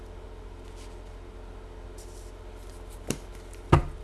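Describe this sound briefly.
A deck of tarot cards handled at a table: about a dozen scattered sharp taps and knocks as the deck is tapped and set down, over a steady low hum.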